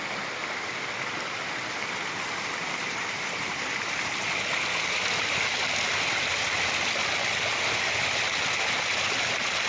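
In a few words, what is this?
water cascade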